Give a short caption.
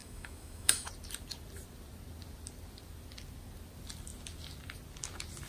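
Plastic piping bag crinkling as it is squeezed, pushing foam beads out into clear glue.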